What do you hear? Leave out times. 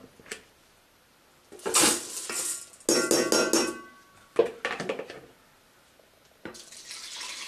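Washed sushi rice tipped from a mesh sieve into a rice cooker's inner pot.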